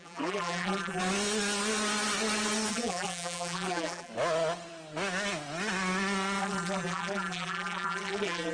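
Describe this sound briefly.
Honda CR125R two-stroke single-cylinder motocross bike revving hard. The engine pitch climbs and drops again and again as the rider works the throttle and gears, with brief cuts off the throttle.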